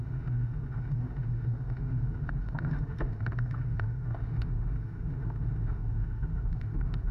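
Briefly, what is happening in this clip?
Bicycle rolling over cracked, patched asphalt: a steady low rumble of tyres on the rough road surface, with frequent small rattles and clicks from the bike as it jolts over the bumps.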